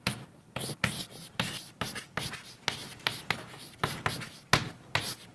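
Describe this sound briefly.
Chalk writing on a blackboard.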